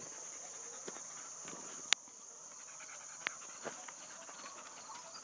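Steady high-pitched insect chorus, with scattered faint ticks and one sharp click a little over two seconds in.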